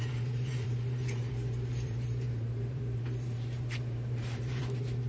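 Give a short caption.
Steady low hum of a shop's background noise.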